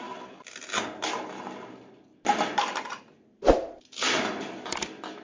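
Plastic toy fruit pieces rolling and sliding down a grooved plastic board and clattering into a plastic bowl of other toy pieces, several in turn. There is one sharp knock just before three and a half seconds in.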